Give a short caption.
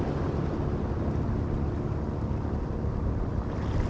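Waves washing against jetty rocks.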